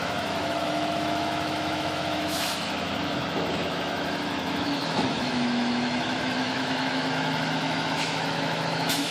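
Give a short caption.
Mack front-loading garbage truck at work: metal bangs and clanks as the dumpster is shaken out over the hopper.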